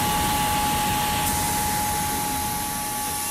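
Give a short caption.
Loud, steady machinery noise from a recycled-cardboard mill's pulping section, where the pulp is being let down into the tanks below.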